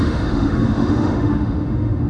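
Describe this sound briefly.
A loud, deep rumble of a played-back explosion.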